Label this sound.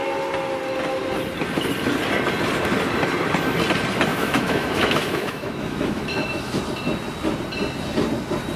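steam train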